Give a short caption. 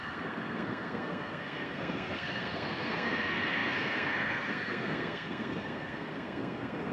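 Boeing 737-800's CFM56-7B jet engines running at taxi power.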